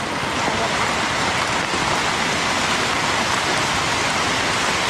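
Steady rain pattering on an umbrella overhead: a dense, even hiss with faint drop ticks that cuts off suddenly near the end.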